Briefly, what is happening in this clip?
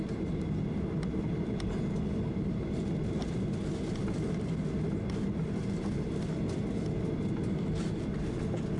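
Cabin noise of a Boeing 737-800 rolling on the ground after landing: a steady low rumble from its CFM56 engines and wheels, with a faint steady whine.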